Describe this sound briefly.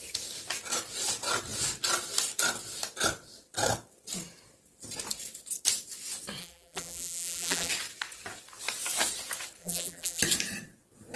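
Scissors cutting through stiff brown kraft pattern paper: a long run of quick snips and crisp paper rustle, pausing briefly several times as the blades are repositioned along the line.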